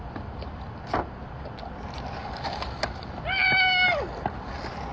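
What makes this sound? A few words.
vocal call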